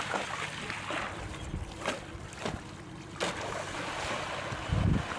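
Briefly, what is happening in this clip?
Water hissing and splashing around a cable-towed hydrofoil wakeboard, with wind on the microphone.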